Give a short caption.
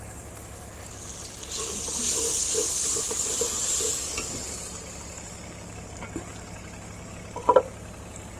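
Onion, tomato and green-chilli masala sizzling in a metal pot, just after crushed garlic and dried coriander have been added.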